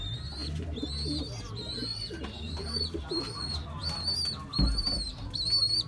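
Pigeons in a loft: a regular series of high, thin peeping calls, about two a second, over low cooing. One thump about four and a half seconds in, as the nest bowl is handled.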